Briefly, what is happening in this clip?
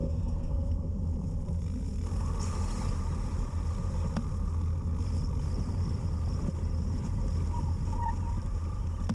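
Steady, loud low rumble of wind and rolling buffeting on the microphone of a bike-mounted camera as a cyclocross bike is ridden fast over a path, with faint ticks and rattles from the bike.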